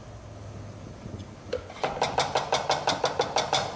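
A metal spoon clinking quickly against the side of a jug, about seven clinks a second, starting about halfway through and stopping just before the end.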